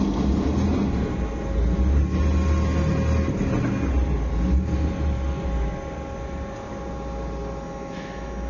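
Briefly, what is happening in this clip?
Kaltenbach KKS 450 H semi-automatic metal-cutting saw running.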